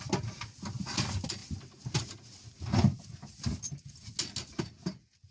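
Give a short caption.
Calves and a cow moving and feeding in a barn stall: a run of irregular knocks, rustles and clatters.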